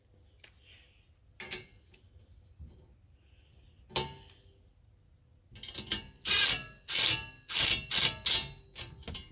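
Cordless impact wrench fired in a quick series of short trigger bursts on a glider frame bolt, starting about five and a half seconds in, only snugging it lightly so the plastic spacer just touches the frame. Two single knocks come before it.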